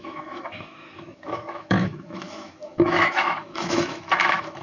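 A wallet stuffed with coins being handled: irregular clinks, knocks and rustling, with the loudest knocks from about three seconds in.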